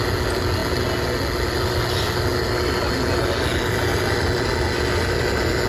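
A GE 7-4664A clock radio's speaker giving out steady static, with no station tuned and its dial at the top end of the band. A faint click near the end.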